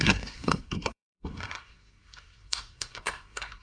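Scattered light clicks and knocks of metal brake parts and tools being handled at a car's rear wheel, broken by a sudden cut to total silence a little over a second in.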